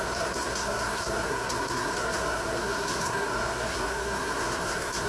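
Small kitchen knife peeling potatoes by hand: faint, irregular small clicks and scrapes of the blade on the potato and its skin, over a steady faint hum.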